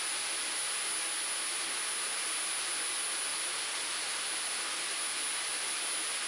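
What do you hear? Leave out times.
AMT model gas turbine jet engine of about 45 lb thrust running steadily at constant speed: a loud, even roar of exhaust with a steady high whine above it.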